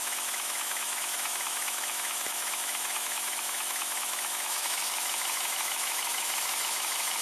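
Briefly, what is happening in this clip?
Model twin-cylinder steam engine running fast.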